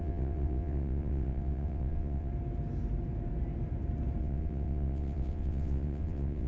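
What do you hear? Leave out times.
Steady low rumble of a double-decker coach at highway speed: engine and road noise heard from inside the cabin.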